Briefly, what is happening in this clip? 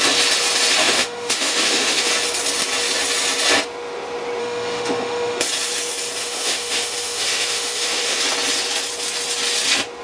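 Stick (MMA) electrode arc welding on the thin sheet steel of a washing-machine cabinet.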